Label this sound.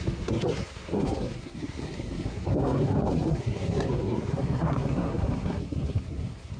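bird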